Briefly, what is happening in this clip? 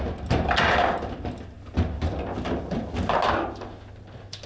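Table football (foosball) table in play: the ball and the rods knocking against the plastic players and the table's sides, a string of sharp knocks and thuds at uneven intervals.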